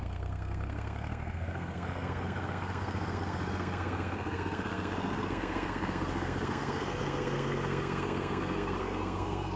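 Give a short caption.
Fiat tractor's diesel engine working hard under load as it drags a rear blade through sand.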